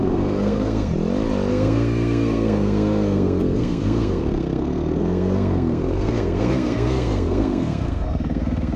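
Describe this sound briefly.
2015 Yamaha YZ250F's single-cylinder four-stroke engine running under a trail rider, revved up and down in repeated blips while clambering over rocks, with steadier running in between.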